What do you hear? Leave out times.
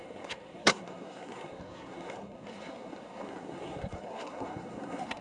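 Skateboard wheels rolling steadily over rough asphalt, with a handful of sharp clacks from the board.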